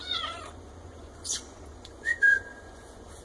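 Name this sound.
cat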